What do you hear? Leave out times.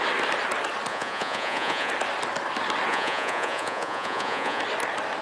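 HO scale Metrolink bi-level passenger cars rolling close by on Kato UniTrack: a steady rattling rumble of plastic wheels and cars on the track, dotted with small clicks.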